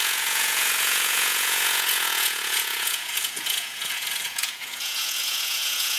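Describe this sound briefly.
A Lego XL motor driving a plastic Lego gear train that spins a wheel at high speed.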